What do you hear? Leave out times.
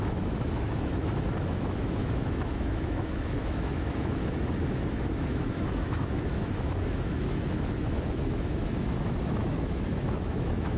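Motorcycle running steadily at speed, its engine drone mixed with heavy wind rush on the microphone.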